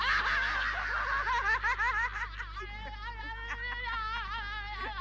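High-pitched laughter, its pitch wavering quickly up and down, starting with a noisy burst.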